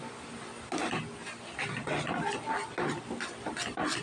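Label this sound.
spoon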